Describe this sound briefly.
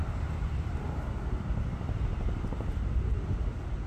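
Steady low outdoor rumble.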